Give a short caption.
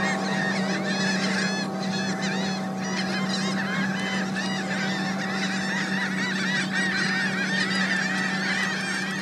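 A nesting colony of gulls calling, many short honking calls overlapping continuously.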